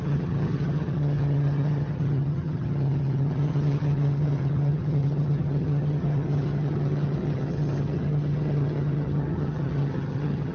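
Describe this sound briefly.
Detroit Diesel 6V71N two-stroke V6 diesel of a 1982 GMC 'Fishbowl' transit bus, heard from inside the cabin. It runs steadily at low speed.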